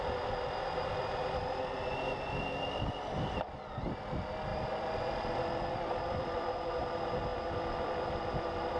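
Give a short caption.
Motorcycle engine running steadily under way, over a constant rush of wind noise.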